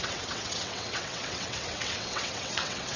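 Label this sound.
rain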